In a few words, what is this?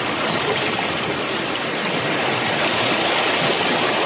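rushing noise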